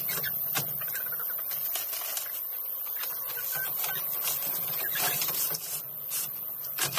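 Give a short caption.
Jungle chickens clucking and calling.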